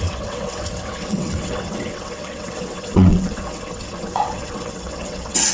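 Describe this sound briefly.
Slotted steel spoon and metal lid clinking, knocking and scraping against an aluminium cooking pot as rice cooking in water is stirred.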